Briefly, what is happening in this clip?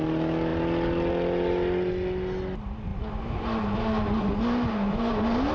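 Rally car engines at full throttle. First a Mitsubishi Lancer Evolution's turbocharged four-cylinder accelerates hard, its pitch climbing and dropping back at several quick gear changes.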